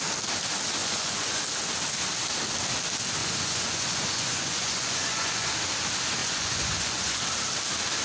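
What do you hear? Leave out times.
Steady rain falling on garden trees, lawn and paving, an even, unbroken wash of drops.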